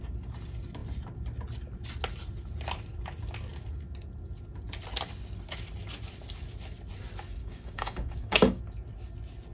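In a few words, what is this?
packet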